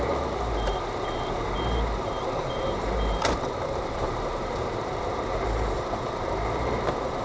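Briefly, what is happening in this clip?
A 4x4's engine running under load through deep mud, with a steady low rumble and tyre and body noise.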